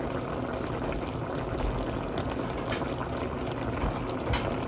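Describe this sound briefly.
Pork simmering and bubbling in its own released juices in a pan, a steady crackling bubble.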